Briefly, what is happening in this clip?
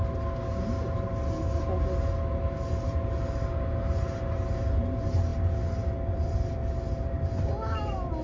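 Steady hum of a stationary Tokyo Monorail train's onboard equipment heard inside the driver's cab: several held tones over a low rumble.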